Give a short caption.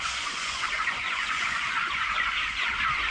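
A flock of young broiler chickens, about four weeks old, cheeping and clucking continuously.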